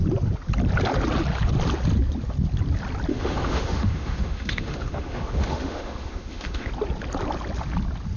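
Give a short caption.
Kayak on a river: paddle splashes and water moving against the hull, under heavy wind rumble on the microphone.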